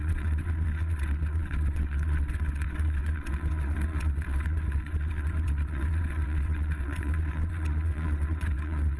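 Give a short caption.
Steady wind buffeting and road rumble on a seat-post-mounted GoPro Hero 2 camera on a moving bicycle, a loud, even low rumble with a hiss above it.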